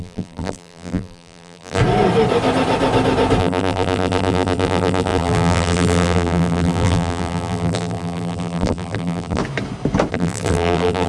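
1979 Dodge pickup's carbureted 318 V8 starting after a few light knocks, catching about two seconds in and then running, with its pitch rising and falling around the middle. It is a cold start on the choke.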